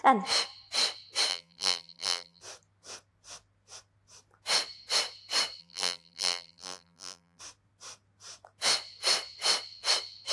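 A woman's short, sharp rhythmic breaths for the Pilates 'hundred', about two to three half a second in counted sets of five, louder sets alternating with softer ones.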